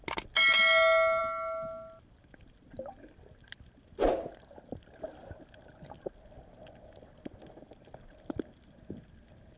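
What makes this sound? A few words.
bell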